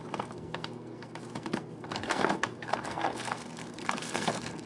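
Paper flour bag and its plastic inner bag crinkling and rustling as they are handled and pulled open, in irregular crackles throughout.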